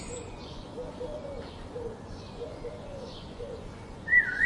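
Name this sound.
bird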